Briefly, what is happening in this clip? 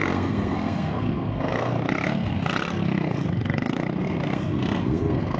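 Motorcycle engines revving, rising and falling in pitch as riders hold wheelies.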